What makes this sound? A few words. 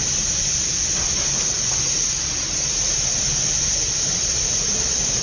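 hiss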